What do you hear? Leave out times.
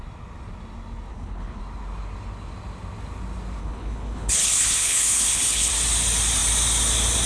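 SA132 diesel railcar passing close by, its engine running under load over the rails.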